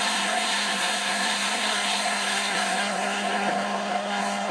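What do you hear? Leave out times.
Metal lathe running with a strip of sandpaper held against the small metal pen part spinning in its chuck: a steady motor whine with the hiss of the abrasive.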